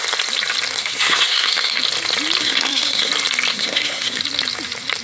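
Whole spices (cinnamon, fennel, cloves) and green chillies sizzling and crackling steadily in hot oil in a pot over a wood fire.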